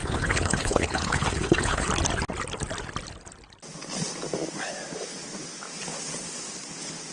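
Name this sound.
wind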